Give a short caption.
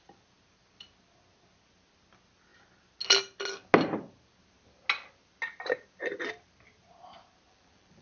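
Small metal carburetor parts clinking in a glass jar and the jar knocking down on a wooden workbench.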